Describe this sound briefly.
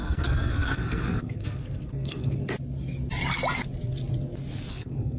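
Close-miked food-preparation sounds in quick succession.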